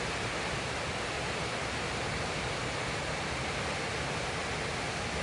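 River whitewater rushing steadily as the current pours over a standing wave.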